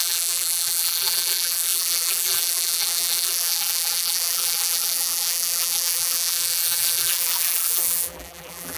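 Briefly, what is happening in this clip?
Angle grinder fitted with a belt-sander attachment, running and sanding the edge of a steel plate.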